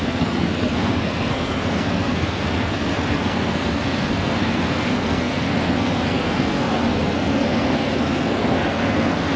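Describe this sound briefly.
Passenger ferry underway: a steady drone of its engines mixed with the rush of water churning in its wake.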